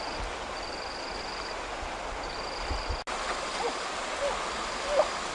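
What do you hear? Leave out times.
Steady rushing of a swollen, muddy river.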